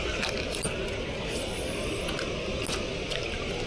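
A few short, sharp light clicks, two of them louder, about a second in and near three seconds, over a faint steady background.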